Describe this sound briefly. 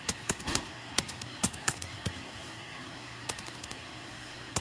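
Keys being typed on a computer keyboard.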